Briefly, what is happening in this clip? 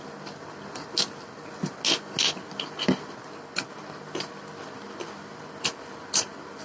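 Close-up eating sounds of two people eating rice with their hands: scattered, irregular sharp clicks and smacks of chewing and fingers working food.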